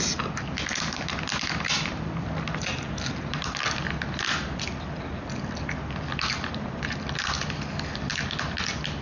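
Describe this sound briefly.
Close-miked eating of Filipino street food: a person biting and chewing, heard as many irregular sharp clicks and smacks.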